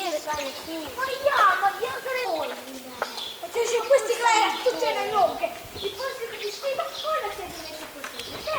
Croatia, Istria, dogs terrorised by the church bell sound - sound attack
children playing, dogs kept in cages near the church bell tower start barking a few seconds BEFORE the torturing sound beggins(many times per day, every day);loud sound of the bell, squeaking of dogs; we started recording the children, the rest startled us.